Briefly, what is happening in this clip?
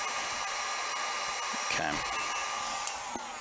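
Heat gun running steadily, its fan blowing with a thin, steady whine, as it heats the phone's screen to soften the glass adhesive.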